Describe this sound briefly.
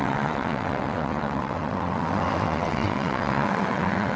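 Steady outdoor background noise, even and unbroken.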